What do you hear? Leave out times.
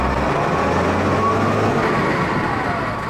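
SDLG LG936L wheel loader's diesel engine idling.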